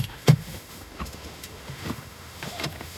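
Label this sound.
car keys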